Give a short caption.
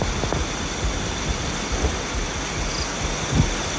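Night ambience of crickets chirring over a steady hiss.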